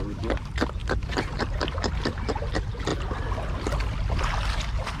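Wind rumbling on the microphone over lapping water, with a rapid series of sharp clicks, about five a second, through the first three seconds that then thin out.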